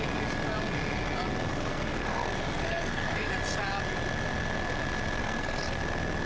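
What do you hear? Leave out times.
Helicopter in flight heard from inside the cabin: loud, steady rotor and engine noise.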